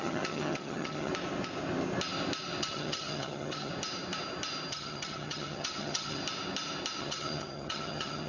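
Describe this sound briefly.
Blacksmith's hammer striking a hot steel bar on an anvil in a fast, steady rhythm, each blow ringing off the anvil.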